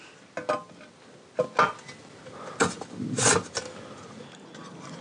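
Aluminium die-cast housing parts of a Kenwood Chef A701A food mixer being handled and fitted together: a handful of separate light clicks and knocks of hard casting against casting.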